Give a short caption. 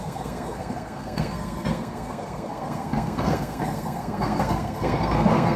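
Car engine running steadily, heard as a low rumble from inside the car.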